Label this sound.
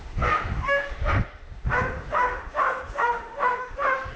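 dog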